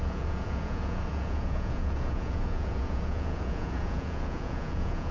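Steady low rumble of a bus's engine and road noise, heard from inside the cabin while it is driving along.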